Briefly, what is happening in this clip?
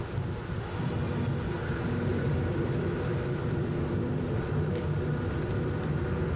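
Loud, steady low rumble of street traffic.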